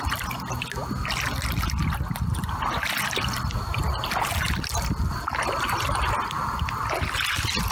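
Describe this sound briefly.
Shallow water sloshing and trickling around the legs of someone wading shin-deep, with irregular small splashes over a continuous low rumble.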